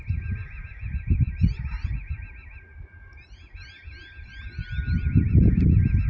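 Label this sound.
wind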